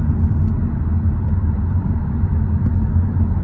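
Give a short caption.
Steady road noise of a car travelling at highway speed, heard from inside the cabin: a constant low rumble of tyres and engine with a lighter hiss of wind.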